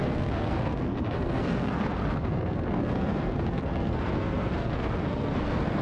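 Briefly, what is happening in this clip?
Steady, loud rush of freefall wind buffeting the microphone of a skydiver's camera, unbroken throughout.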